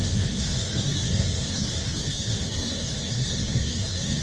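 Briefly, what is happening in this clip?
A continuous, high-pitched insect drone, typical of a cicada chorus in tropical forest, holding steady over a low rumble.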